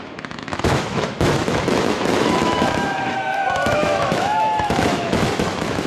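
Aerial fireworks display: a rapid, continuous barrage of shell bursts and crackling stars, building up about a second in. Several whistling tones glide up and down over the crackle from about halfway.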